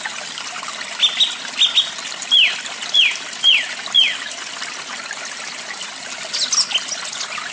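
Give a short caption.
Running water trickling steadily, with a songbird singing over it.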